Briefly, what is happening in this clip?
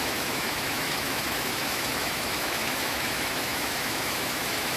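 Heavy rain falling steadily on wet stone paving, with runoff dripping off a roof edge and splashing onto it: an even, unbroken hiss of rain.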